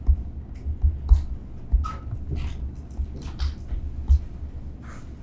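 Pen-stylus strokes scratching and tapping on a tablet screen while a word is handwritten, in short separate strokes, over soft low bumps.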